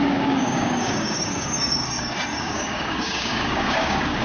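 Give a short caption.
Automated side-loader garbage trucks at work: engine running with hydraulic whine rising and falling as the arm cycles. The first is a CNG Peterbilt 320 with a Scorpion body; later comes a diesel Peterbilt 320 with an Amrep body, lifting a cart.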